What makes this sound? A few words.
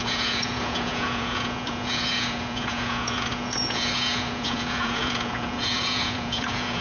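hydraulic jack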